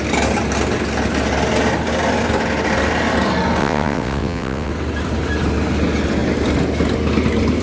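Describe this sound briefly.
Diesel engines of a tractor and a Hyundai crawler excavator running steadily.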